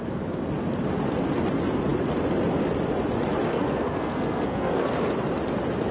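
Steady, loud rushing noise, growing a little louder about half a second in.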